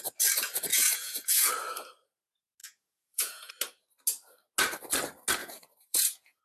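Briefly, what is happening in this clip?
Socket ratchet clicking in short irregular runs as rusted motor mount bolts are worked loose and spun out of an engine block, with clinks of the steel socket and wrench.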